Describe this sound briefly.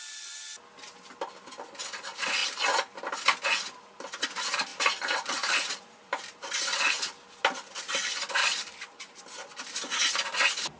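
A few light ticks and scratches of pencil and metal squares on wood.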